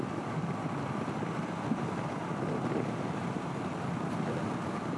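Honda CB500X motorcycle riding at speed: the engine running steadily under a constant rush of wind and road noise over the microphone.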